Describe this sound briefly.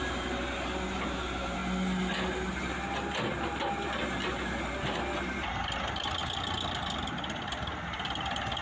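Diesel engines of a Hyundai Robex 130W wheeled excavator and a farm tractor running steadily.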